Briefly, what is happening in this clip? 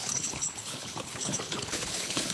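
Canoes loaded with gear rolling on wheeled carts along a leaf-covered trail: a steady, dense rattle and crunch of wheels, dry leaves and footsteps.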